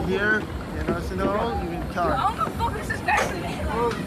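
Voices of people talking as they walk, with a steady low rumble of wind on the microphone.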